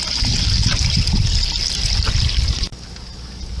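Water being poured out of a 5-gallon plastic hydroponic bucket; the pour cuts off suddenly about three seconds in.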